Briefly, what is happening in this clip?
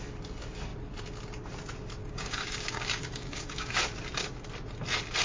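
Foil trading-card pack wrapper being torn open and crinkled by hand.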